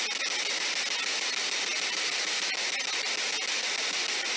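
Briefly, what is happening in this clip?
Loud, steady radio static hissing from a spirit box scanning radio channels, played through a small portable speaker.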